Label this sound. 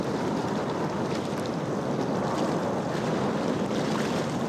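jet aircraft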